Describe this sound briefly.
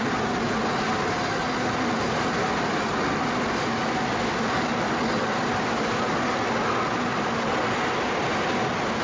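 Tokaido Shinkansen train passing slowly in heavy snow.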